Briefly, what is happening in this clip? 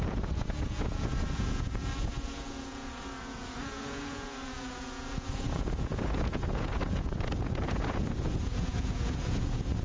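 Multicopter's electric motors and propellers whining, several tones whose pitch shifts up and down, under heavy wind noise on the microphone.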